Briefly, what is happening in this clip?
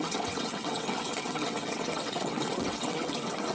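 Small aquarium filter pouring water back into the tank: a steady splashing rush of water.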